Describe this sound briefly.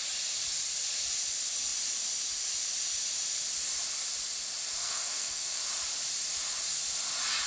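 Iwata HP-CS Eclipse gravity-feed airbrush spraying paint: a steady hiss of air.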